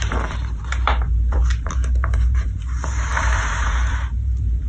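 Paper pages of a picture book being turned and handled: crinkling and flicking with small ticks and taps, then a longer swishing rustle about three seconds in. A steady low hum runs underneath.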